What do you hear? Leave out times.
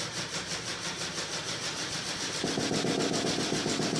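Homemade electric-motor-driven magnet engine prototype running: its rocking arm, crank linkage and flywheel clatter and knock in a rapid, regular rhythm.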